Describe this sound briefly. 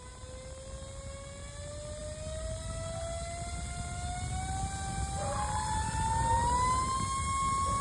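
Small DC motor spinning a plastic fan, driven by a PWM speed controller and run up to full throttle.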